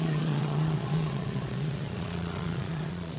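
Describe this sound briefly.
A motor vehicle engine idling steadily with a low, even hum.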